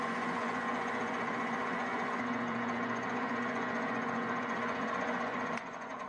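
A small metal lathe runs with a steady motor hum while it spins an engine valve being polished. Near the end it clicks off and the hum drops away.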